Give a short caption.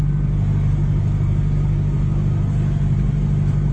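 Tractor engine heard from inside the cab, running steadily as it drives.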